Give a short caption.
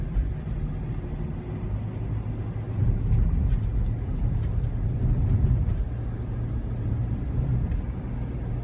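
A car driving, heard from inside the cabin.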